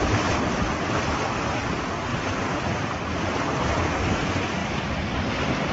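Steady wash of sea water around a sailboat under way, waves and water rushing along the hull, with wind on the microphone; an even hiss.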